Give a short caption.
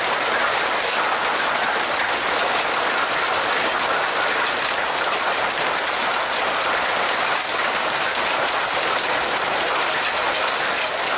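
Severe hailstorm: hail and rain pelting the ground and a wooden table in a dense, steady downpour.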